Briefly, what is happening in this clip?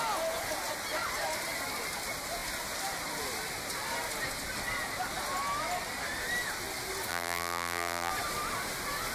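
Torrential storm rain pouring down in a steady, loud rush. Scattered shouting voices are heard through it.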